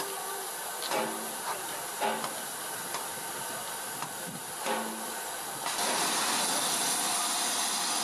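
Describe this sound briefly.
A standing steam locomotive hissing steam.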